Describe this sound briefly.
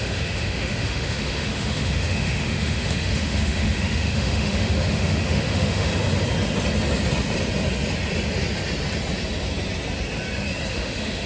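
Freight cars of a passing mixed freight train (covered hoppers, tank cars, gondolas, boxcars) rolling along the rails: a steady rumble of steel wheels on track.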